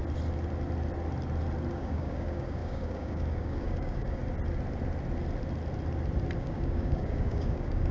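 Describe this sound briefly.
Wind buffeting the camera microphone: a steady low rumble and hiss with no distinct events.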